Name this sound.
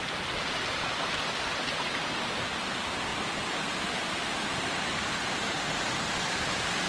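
waterfall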